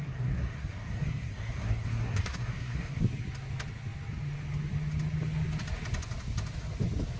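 Engine of an open-top safari vehicle running steadily as it drives along a rough dirt forest track. There is a low hum, with a few sharp clicks and rattles from the bumpy ride.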